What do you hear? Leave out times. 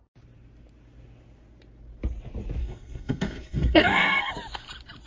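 Scattered soft thumps and rustles as a cat pounces on a bedsheet.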